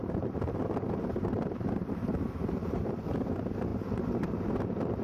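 Wind buffeting the microphone over the steady rumble of a moving vehicle, a dense low noise with a few faint clicks.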